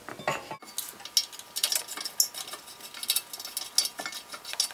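Many light metallic clicks and scrapes: a brake caliper carrier and its bolt being handled and fitted onto the front steering knuckle of a BMW 3 Series.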